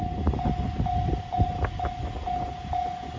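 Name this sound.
train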